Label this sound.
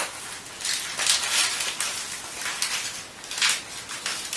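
foil curtain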